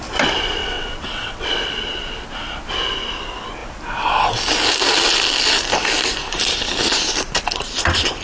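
Close-up eating sounds of a mouthful of swimming crab: a loud, wet slurping and sucking as the meat is drawn out of the shell, followed by a run of sharp crunching clicks as he chews on the shell.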